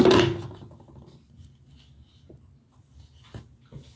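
Phone being handled against its microphone: a loud rustle and bump near the start, then two faint taps.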